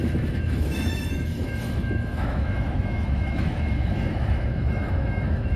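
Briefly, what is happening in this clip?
Canadian National freight train's covered hopper cars rolling past: a steady rumble of wheels on rail.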